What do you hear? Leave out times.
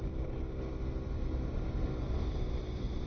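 Lance PCH 125 scooter's engine running at a steady speed while riding, with wind buffeting the microphone.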